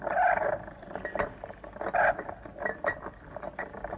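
Film soundtrack of a medieval battle scene: a rapid, irregular series of knocks and clanks, with two loud roaring bursts about half a second in and just after two seconds.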